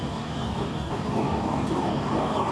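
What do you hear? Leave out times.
Kawasaki C151 MRT train heard from inside the car.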